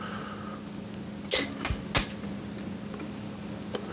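Three short, sharp clicks, about a third of a second apart, starting about one and a half seconds in, over near silence with a faint low hum.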